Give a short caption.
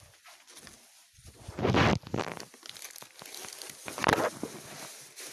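Paper grocery bags and plastic bags rustling and crinkling as they are handled.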